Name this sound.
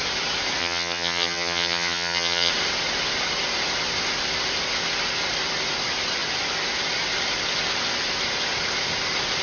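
rain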